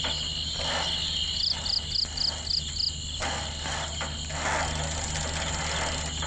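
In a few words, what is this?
crickets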